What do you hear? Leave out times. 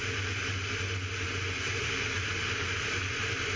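Van's RV-9A light aircraft's piston engine and propeller droning steadily in cruise flight, mixed with steady airflow noise.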